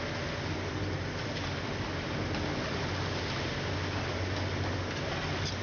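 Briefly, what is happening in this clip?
Hitachi ZX870LCR demolition excavator's six-cylinder Isuzu diesel running steadily under hydraulic load as its crusher attachment works the concrete floors.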